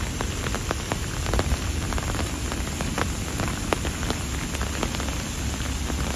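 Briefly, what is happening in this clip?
Steady rain falling: a continuous hiss dotted with the sharp ticks of individual drops landing close by.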